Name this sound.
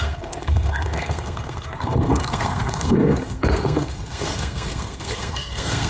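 dishes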